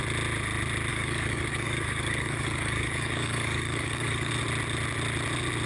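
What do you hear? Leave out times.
RC Cub model airplane's engine idling on the ground, heard from inside the fuselage.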